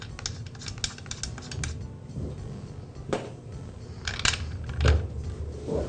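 Small metallic clicks and clinks as a spark plug is threaded by hand into a trimmer engine's cylinder and a spark plug wrench is fitted over it to tighten it. A few sharper clicks come past the middle.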